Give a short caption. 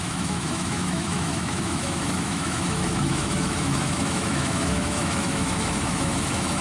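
Maxxi Bimo 102 rice combine harvester running steadily as it cuts and threshes rice, a dense, constant machine noise with no pauses.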